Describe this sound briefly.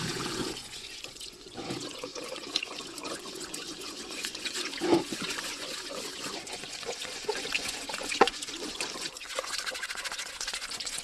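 Brushing and rubbing on a metal firefighter's helmet coated in white paste, with scattered small clicks and one sharp knock.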